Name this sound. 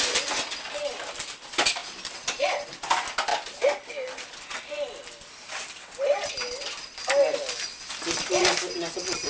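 children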